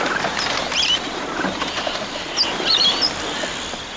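Small parrots giving a few short, high chirps as they fly off from opened aviary cages.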